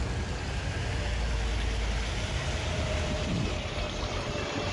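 Double-decker bus engine running, a steady low rumble that eases off about three seconds in, over a hiss of road noise on a wet street.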